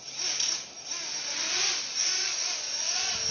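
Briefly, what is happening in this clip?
6S FPV quadcopter's brushless motors whining and revving up and down.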